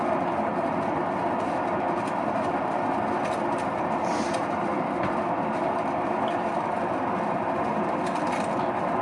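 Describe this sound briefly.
Electric potter's wheel running at a steady speed, its motor giving a constant hum and whir.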